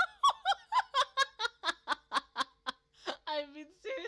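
A woman laughing hard: a rapid run of about fifteen short 'ha' pulses, roughly five a second, ending in a longer drawn-out voiced sound near the end.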